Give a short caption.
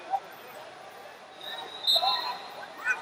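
Scattered distant voices echoing in a large arena hall.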